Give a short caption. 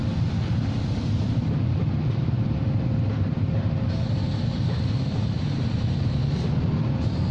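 Steady road traffic of cars and motorcycles running and passing close by, a continuous low engine rumble.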